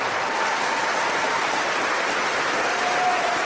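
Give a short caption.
A concert-hall audience applauding steadily and continuously.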